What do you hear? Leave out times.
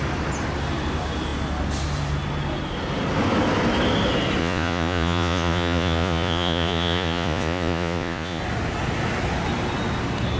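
Busy city street traffic: engines running in a steady din, with vehicle horns tooting now and then.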